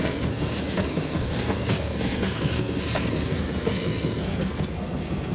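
High-pressure water spray from a hose wand blasting leftover concrete off the inside walls of a volumetric concrete truck's mixing auger trough: a steady, loud hiss over a steady low machine drone.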